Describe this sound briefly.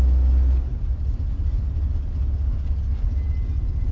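A 1975 GMC motorhome driving, heard from inside the cab: a steady low rumble of its Oldsmobile 455 V8 and the road.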